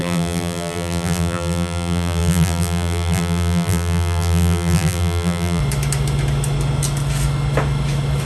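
Low steady hum with sparse light clicks and taps of a soymilk maker jug against a ceramic bowl as thick black sesame paste is poured, the pour itself barely audible.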